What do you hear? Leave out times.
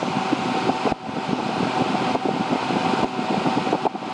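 Loud, steady machine noise like a fan, with a constant hum and an even hiss.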